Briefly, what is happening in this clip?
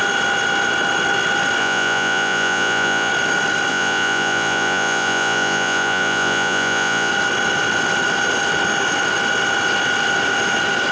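Twin turbine engines of a CH-47J Chinook helicopter running after landing: a steady, high turbine whine of several fixed pitches over a rushing noise.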